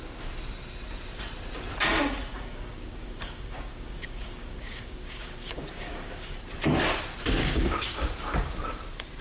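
A dog moving across a hard floor as it is released: a burst of claw and paw scrabbling and knocks from about seven seconds in, after a single scuffing thump about two seconds in.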